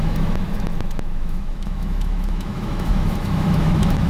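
Car engine running at low speed during reverse parking: a low steady rumble, with a few faint clicks in the first second or so.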